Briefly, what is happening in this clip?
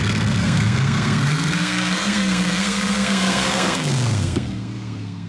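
Two modified dirt drag racers launching side by side at full throttle.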